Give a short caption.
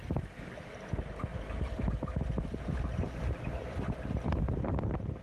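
A 1990 Land Rover Defender drives over a rough gravel track. The engine and drivetrain give a steady low rumble under frequent knocks and rattles as the vehicle jolts over the stones and ruts.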